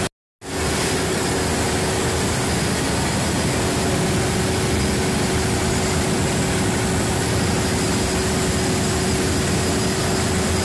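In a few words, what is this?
diesel generator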